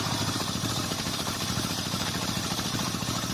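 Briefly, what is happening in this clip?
Homemade table circular saw running steadily at speed as its blade rips lamtoro (leucaena) wood.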